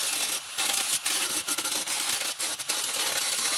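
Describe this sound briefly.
Hand wire brush scrubbing fresh welds on a steel rocker panel in quick strokes.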